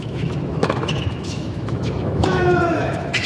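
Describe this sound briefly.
A long tennis rally on a hard court.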